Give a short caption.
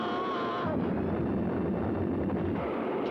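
Film soundtrack.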